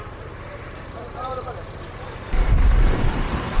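Honda Transalp 650's V-twin engine running at low speed, a low even pulsing. About two and a half seconds in, the sound cuts abruptly to loud wind buffeting on the microphone over the engine at riding speed.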